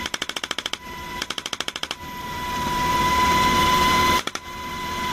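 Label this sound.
machine gun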